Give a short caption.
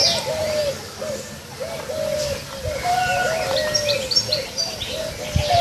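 Birdsong from several birds.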